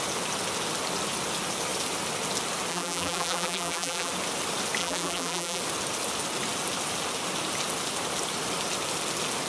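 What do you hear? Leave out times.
Recorded rain falling steadily: an even hiss with a fine patter of drops, unchanging throughout.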